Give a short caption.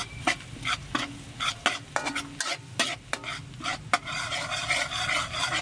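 Minced garlic sizzling in hot oil in a wok, with a metal ladle scraping and clacking against the pan as it is stirred.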